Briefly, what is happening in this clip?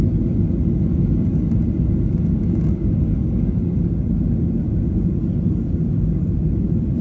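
Cabin noise of a Boeing 737 on its takeoff roll, heard from a window seat over the wing: the jet engines at takeoff power and the wheels on the runway make a steady, deep rumble.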